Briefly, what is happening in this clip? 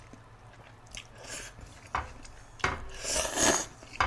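Slurping shrimp ramen noodles and chewing.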